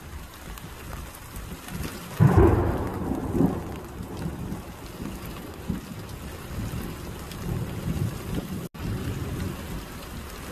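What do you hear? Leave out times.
Heavy rain pouring steadily onto a flooded street, with three rolls of thunder rumbling over it.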